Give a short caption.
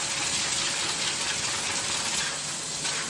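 High-pressure water spray hissing steadily against a car during a detail wash, over a faint steady hum.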